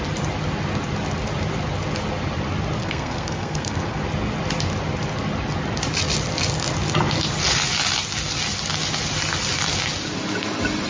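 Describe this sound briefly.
Small potatoes sizzling and crackling in hot olive oil in a frying pan.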